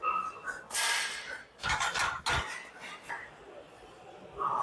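Steel weight plates and a barbell clinking and clanking against each other, with two heavier knocks about two seconds in.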